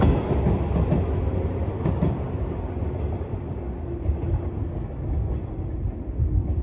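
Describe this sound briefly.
JR 115-series electric train passing, wheels clacking over the rail joints.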